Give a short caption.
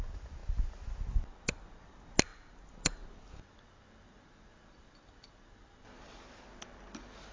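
Small metal clicks and taps of watchmaking tools and watch parts being handled on a workbench.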